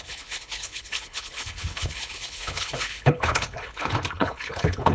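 Hands scrubbing the plastic cyclone parts of a Dyson DC41 vacuum cleaner in a bowl of warm soapy water: irregular rubbing and wet handling noise.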